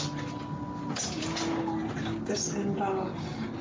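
Scissors cutting paper: a few short, quiet snips, the sharpest just over a second in.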